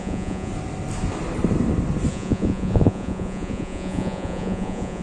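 81-717 metro train rumbling on the tracks, a steady low roar with louder knocks and surges around the middle.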